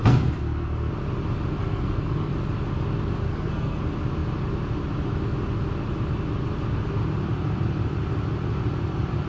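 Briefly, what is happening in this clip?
A steady low mechanical drone that does not change.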